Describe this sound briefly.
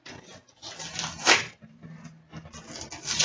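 Trading cards being handled and slid through the hands.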